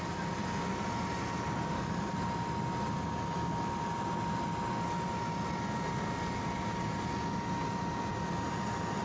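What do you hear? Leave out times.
Cessna 182RG's six-cylinder piston engine and propeller droning steadily in cruise, heard inside the cabin. A thin high whine fades in and out over the drone.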